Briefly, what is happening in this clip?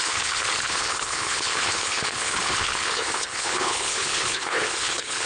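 Hot oil in an aluminium pot crackling and spattering, with scattered clicks.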